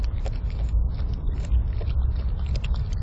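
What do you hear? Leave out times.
Raccoon biting and chewing chicken scraps close to the microphone, a run of small irregular crunches and clicks.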